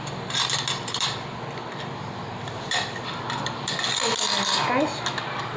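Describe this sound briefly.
Metal spoon clinking and scraping against a bowl while someone eats, in scattered short clicks and brief scrapes.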